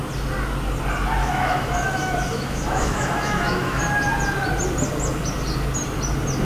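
Many small birds chirping in quick, high, falling notes, and a rooster crowing between about one and a half and five seconds in, over a steady low hum.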